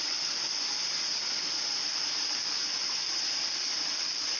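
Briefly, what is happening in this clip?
Water pouring steadily from a wide spillway outlet into a pond, a constant splashing rush.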